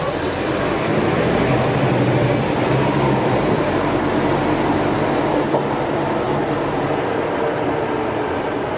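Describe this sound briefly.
Scania K320UA articulated bus heard from inside while driving.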